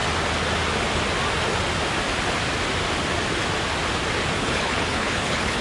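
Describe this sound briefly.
Steady rush of running water in a fish hatchery's concrete raceways, with a low steady hum underneath.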